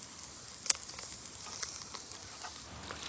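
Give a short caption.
Chicken gizzard skewers grilling over charcoal in a shichirin: a faint steady sizzle with scattered sharp crackling pops from the coals and dripping fat.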